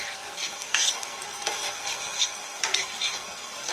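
Spaghetti sizzling as it is stir-fried in a stainless steel skillet, stirred and tossed with a metal utensil that clicks against the pan several times.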